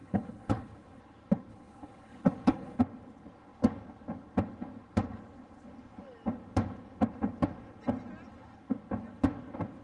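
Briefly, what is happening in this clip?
Aerial fireworks shells bursting, a continuous barrage of sharp bangs in quick succession over a low rolling rumble, with a couple of brief lulls.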